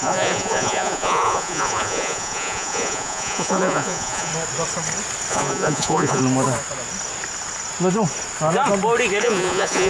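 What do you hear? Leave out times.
Insects chirring steadily.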